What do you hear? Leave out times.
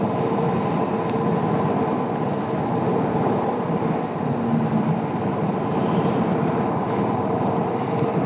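Steady wind and road noise from a Royal Enfield Classic 350 single-cylinder motorcycle at cruising speed on a wet highway in rain: wind on the camera microphone, tyres hissing on the wet road and the engine blending into one constant rushing sound with a faint steady hum.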